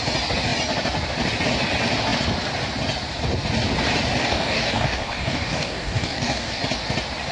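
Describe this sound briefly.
WAP7 electric locomotive's horn sounded in a long blast with a few brief breaks as the train approaches at about 130 km/h.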